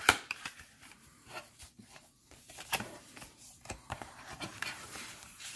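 Cardboard and paper rustling and sliding as hands open a cardboard insert folder and draw out a printed card, with two sharp taps near the start and scattered light taps after.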